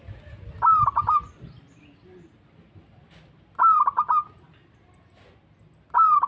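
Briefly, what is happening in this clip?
Zebra dove (perkutut) calling.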